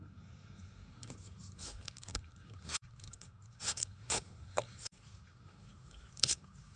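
A metal blade digging into damp soil and bamboo leaf litter around a bamboo shoot, with irregular short crunches and scrapes of steel in earth.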